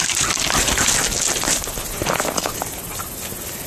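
Footsteps on gravel: a quick run of light steps over about the first two seconds, thinning to a few faint ones, then quiet.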